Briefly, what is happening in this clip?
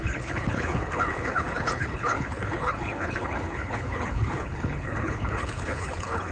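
Canada geese honking in a crowded flock of feeding ducks and geese on the water.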